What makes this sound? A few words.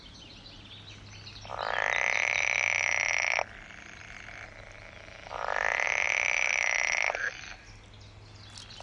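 frog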